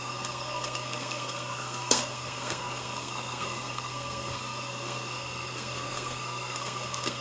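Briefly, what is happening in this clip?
Scattered sharp clicks and knocks from the plastic casing of an Epson L360 printer as it is handled and turned onto its side.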